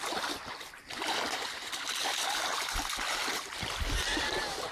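Small lake waves lapping and splashing against the shore.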